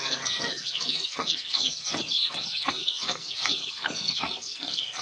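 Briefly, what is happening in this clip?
Cow being milked by hand: milk streams squirting into a steel bucket of frothy milk in a quick, even rhythm of squeezes. Birds chirp and call steadily in the background.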